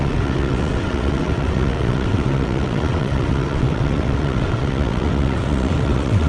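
New York City subway car running through a tunnel, heard from inside the car: a steady low rumble with a faint steady tone above it, growing a little louder near the end.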